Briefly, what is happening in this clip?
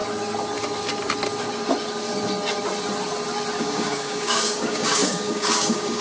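A steady machine hum holds one fixed pitch throughout. Over it come scattered metallic clicks and knocks of transmission parts being handled.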